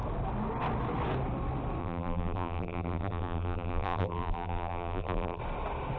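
Mack LR600 garbage truck with a Labrie automated side-loader body running steadily: a low engine and hydraulic rumble heard from the hopper. A few sharp knocks and rattles come about a second in and again around four seconds.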